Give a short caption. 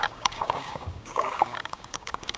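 A fishing cast with a baitcasting rod and reel.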